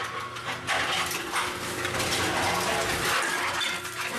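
Aluminum cans clinking and clattering as they are pushed by hand into the round feed opening of a Tomra T-53 reverse vending machine, over a steady machine hum.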